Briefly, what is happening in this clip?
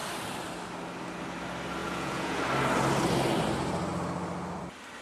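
Vintage cars driving past one after another, each one's engine and tyre noise swelling and fading as it goes by. Two short car-horn toots come in the later part.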